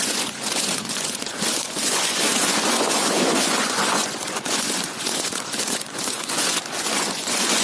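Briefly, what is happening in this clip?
Irrigation water spreading over and soaking into muddy, straw-strewn field soil, a dense crackle of many small clicks that grows louder and softer in stretches.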